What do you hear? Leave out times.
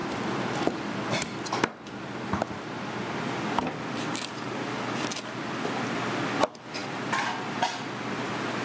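A cleaver cutting through a whole flounder on a wooden cutting board, with occasional knocks of the blade on the board, over a loud, steady commercial-kitchen roar.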